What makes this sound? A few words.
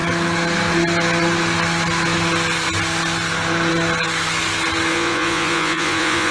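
blender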